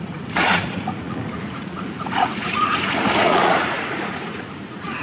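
Splashing in pond water as bamboo cone fish traps are plunged down and the fishers move through chest-deep water: one sharp splash less than a second in, a smaller one past two seconds, and a longer bout of splashing around three and a half seconds.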